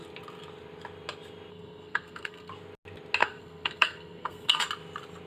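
Custard mixed in cold milk is poured from a plastic cup into hot milk in a steel pot. In the second half a spoon clicks and taps against the metal pot. A steady low hum runs underneath.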